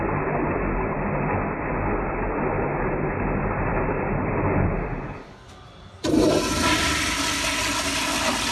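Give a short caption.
A 1971 American Standard Madera siphon-jet bowl on a flush valve at building line pressure, flushing with a loud rush of water.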